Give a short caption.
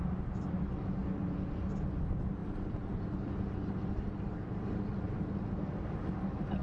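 Cabin sound of a Dodge Charger SRT Hellcat's supercharged 6.2-litre V8 cruising on the freeway, a steady drone under road noise.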